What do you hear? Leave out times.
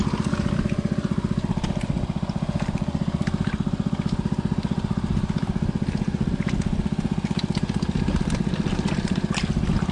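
A small engine running steadily at an even speed, with scattered brief knocks over it.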